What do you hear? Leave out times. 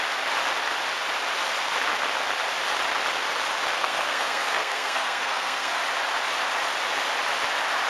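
Steady rush of wind and propeller noise heard from a camera mounted on a flying RC plane, with a faint steady hum from the motor underneath.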